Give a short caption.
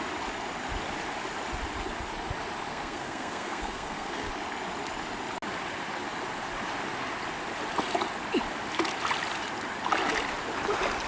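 Shallow river flowing steadily.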